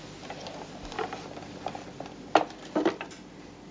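Light clinks and knocks of a brass candlestick and a glass being set down on a wooden table, several small taps followed by two louder, slightly ringing knocks about two and a half and three seconds in.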